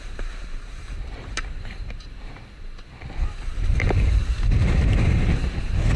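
Skis running over snow with wind rushing on the camera microphone, a low rumbling noise. A sharp click comes about three and a half seconds in, and after it the rush grows much louder.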